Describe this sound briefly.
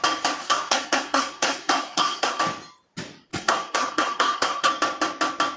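Hammer blows on galvanized sheet metal as the edge of a duct piece is worked against a bench: first a few separate ringing strikes.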